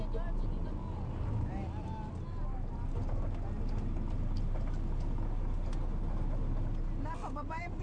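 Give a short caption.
Vehicle engine and road noise heard from inside the cab while driving, a steady low rumble, with snatches of talk over it.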